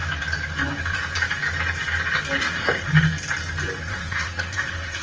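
Hands rubbing leave-in conditioner between the palms and working it through wet hair, small soft wet sounds over a steady low hum in the room, with a single knock about two and a half seconds in.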